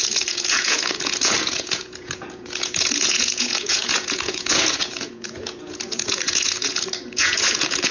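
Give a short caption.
Silver foil trading-card pack wrappers crinkling and tearing as packs are ripped open by hand, in repeated bursts with short pauses between packs. A faint steady hum lies underneath.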